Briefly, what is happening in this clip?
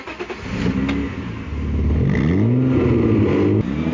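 1984 BMW E30's engine revving and accelerating through the gears, its pitch climbing and dropping back at each shift in repeated pulls.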